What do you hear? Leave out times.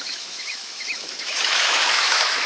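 Small waves washing onto a pebble beach, several swells one after another.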